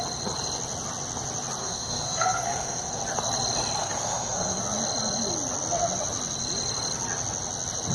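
Crickets trilling steadily at night, with a second, lower insect call giving short regular chirps about every second and a half.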